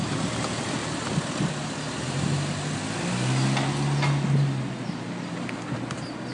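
A low motor hum that swells and rises slightly in pitch in the middle, then fades, over the scattered clicks and grit noise of wheels rolling on rough pavement.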